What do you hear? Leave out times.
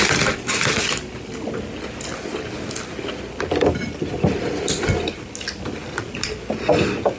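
Close-miked eating sounds: chewing and biting with wet squishing and small clicks as sauce-covered seafood is picked out of a plastic container.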